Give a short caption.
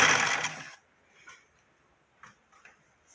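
Small electric sewing machine, run by a foot-pedal motor, stitching through fabric in four runs with brief pauses between them.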